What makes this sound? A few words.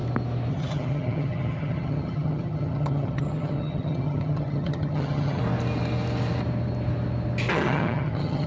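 vending machine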